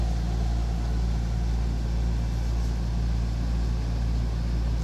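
Steady low hum, even and unchanging, from a running machine or appliance.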